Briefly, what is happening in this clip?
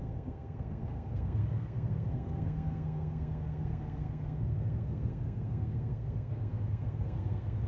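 Truck cab interior while driving.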